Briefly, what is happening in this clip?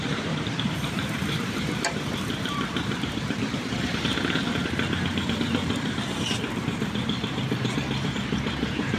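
Eggs sizzling on a big flat tawa.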